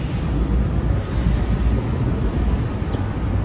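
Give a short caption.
Steady rumble of road traffic on a wet city street.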